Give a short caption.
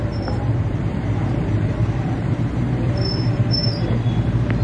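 Stone pestle grinding dry herbal powder in an oblong stone mortar, a steady scrape of stone on stone without pause.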